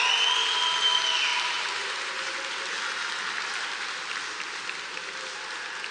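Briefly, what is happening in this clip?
Audience applauding after a speech.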